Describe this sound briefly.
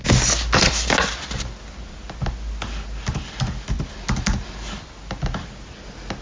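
Typing on a laptop keyboard, entering a password.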